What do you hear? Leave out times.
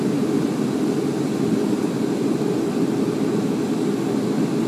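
Steady low roar of a Boeing 757-200's Pratt & Whitney PW2037 turbofans and rushing air, heard inside the passenger cabin beside the wing during descent on approach.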